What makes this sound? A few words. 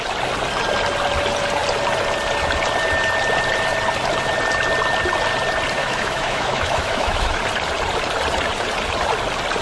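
fountain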